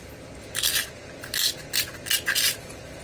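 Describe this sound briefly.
An abrader scraped back and forth along the edge of a flint preform in short rasping strokes, grinding the edge to prepare a platform for removing a flake.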